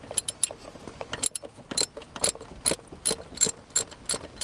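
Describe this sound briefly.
Socket ratchet clicking as it loosens the 10 mm hold-down bolt of a 1993 Toyota Camry's vehicle speed sensor.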